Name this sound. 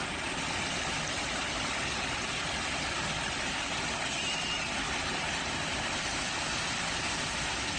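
duckling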